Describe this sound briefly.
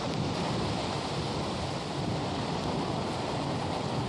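Heavy storm rain pouring down in a kalbaishakhi (nor'wester) thunderstorm, a dense steady hiss.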